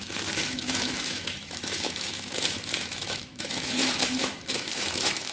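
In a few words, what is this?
plastic packaging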